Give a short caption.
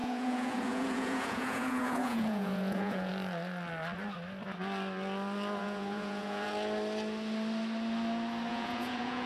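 Hill-climb race car engine running hard up the course, its pitch sweeping up and down with throttle and gear changes.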